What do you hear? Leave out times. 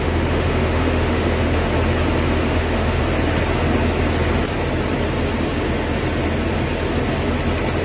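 Steady low hum of a kitchen fan.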